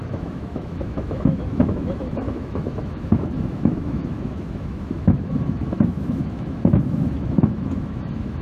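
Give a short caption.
Aerial fireworks shells bursting: an irregular string of sharp bangs, some in quick clusters, over a steady low rumble.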